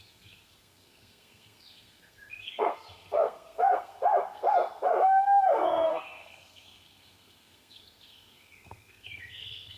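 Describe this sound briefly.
Imitated barred owl hoot from a turkey hunter, used as a locator call to make a gobbler answer: two loud runs of about six quick hoots, each ending in a long falling note. Faint songbird chirps between the runs.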